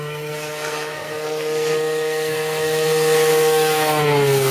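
Radio-controlled Seawind model seaplane's small engine buzzing steadily in flight, which the spectators take for a fuel (glow) motor. It grows louder as the plane comes past, then drops in pitch and fades near the end as it goes by.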